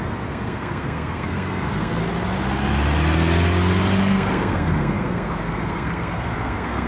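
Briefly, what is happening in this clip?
Scania heavy recovery truck's diesel engine running as it tows a single-deck bus.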